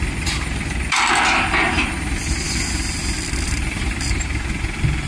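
An engine idling low and steady, with a sudden loud metallic clank about a second in and a smaller one just after, as the steel loading ramps are shifted.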